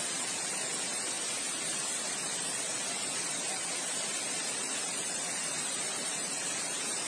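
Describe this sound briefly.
Floodwater rushing.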